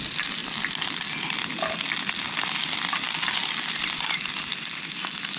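Chopped onion and garlic frying in hot oil in a pan on a portable gas stove: a steady sizzle with many small crackles and pops. The vegetables have only just gone into the oil.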